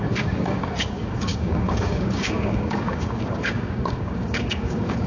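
Tennis rally on a hard court: racket strokes on the ball, three loud near-court hits about two and a half seconds apart, with fainter hits and bounces between, over crowd chatter.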